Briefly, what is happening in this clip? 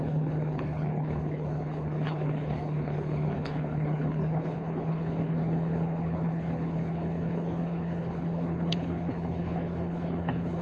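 A small motor vehicle's engine running at a steady cruising speed while travelling over snow: a constant low drone that shifts pitch slightly a couple of times.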